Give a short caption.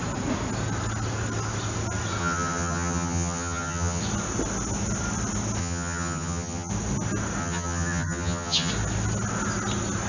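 Insects shrilling in a steady, unbroken high-pitched drone.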